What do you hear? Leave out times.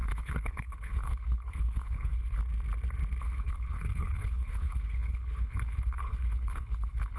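Steady wind rumble on the microphone of a camera riding on a mountain bike, with constant rattling from the bike and its tyres over a rough dirt track.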